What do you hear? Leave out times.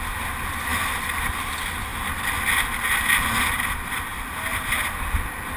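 Wind buffeting a helmet-mounted camera's microphone as a penny-farthing is ridden at racing speed: a steady low buffeting with an even hiss above it.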